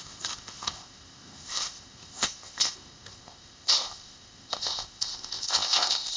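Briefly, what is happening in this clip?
Hand-tool work.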